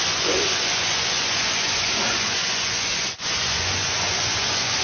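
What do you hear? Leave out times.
Gravity-feed spray gun spraying clear coat, a steady hiss of compressed air and atomised paint.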